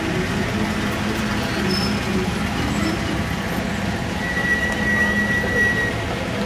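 Classic convertible cars, Alfa Romeo Spiders among them, rolling slowly past one after another, engines running at low revs. About four seconds in, a thin high squeal holds for nearly two seconds.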